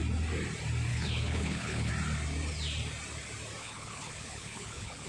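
A steady low hum that slowly fades, with a bird's short falling whistle repeated a few times about a second and a half apart.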